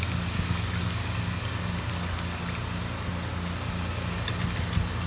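Steady low motor hum with a faint regular pulse two or three times a second, under a thin, high, steady tone.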